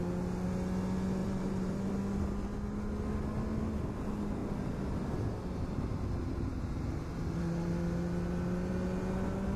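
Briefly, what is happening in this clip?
Kawasaki Z1000's inline-four engine under way.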